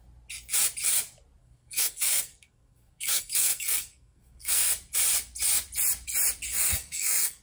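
Osensia Va-Va-Volume texture spray being sprayed onto hair in quick short puffs of hiss, fired in runs of two or three and then a longer run of about eight near the end.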